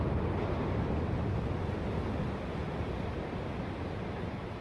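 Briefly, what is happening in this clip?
Thunder.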